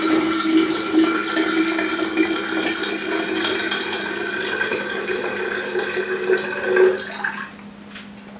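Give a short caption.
Fruit kefir poured through a jar's strainer lid into a large empty glass jar: a steady trickle of liquid whose pitch rises slowly as the jar fills.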